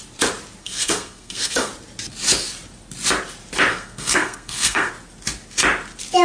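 Kitchen knife chopping a peeled apple into cubes on a cutting board: about ten sharp knocks of the blade on the board, roughly one every two-thirds of a second. A short high voice cuts in near the end.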